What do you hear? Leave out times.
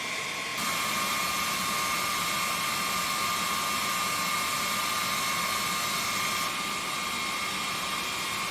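Jet turbine noise: a steady rush with a high whine held on a few fixed pitches.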